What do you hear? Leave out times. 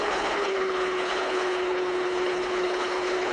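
Large jet aircraft engines running loud and close.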